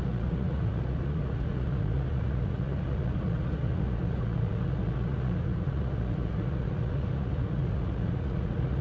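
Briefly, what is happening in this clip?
Fiat Panda driving at motorway speed: a steady drone of engine, tyre and wind noise, with a faint steady hum running through it.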